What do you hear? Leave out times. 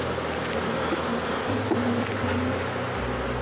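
Honey bees buzzing steadily over an open hive, a continuous low hum.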